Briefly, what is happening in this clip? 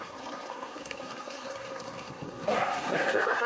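Swimming-pool water lapping and trickling.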